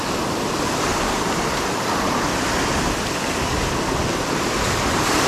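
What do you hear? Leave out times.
Ocean surf breaking and washing up the beach in a steady hiss and rumble, with wind buffeting the microphone.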